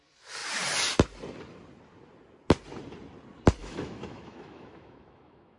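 Helios 'Austria Four' ball-headed sky rockets bursting in the air. One more rocket rushes up about half a second in and bursts with a sharp bang, then two more bangs follow, about two and a half and three and a half seconds in. Each bang echoes and fades.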